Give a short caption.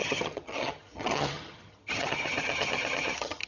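Cordless impact wrench hammering in bursts as it runs bolts out of an engine oil pump.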